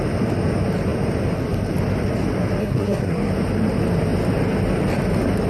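Gas ring burner with its flame turned high, giving a steady, even rushing noise.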